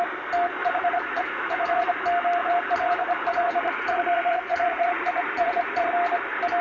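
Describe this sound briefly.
Morse code (CW) on shortwave: a single mid-pitched tone keyed in a fast, unbroken stream of dots and dashes, half buried in a constant hiss of radio band noise.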